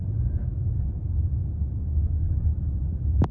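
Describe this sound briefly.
Low, steady rumble of a car in motion: road and engine noise from a moving vehicle.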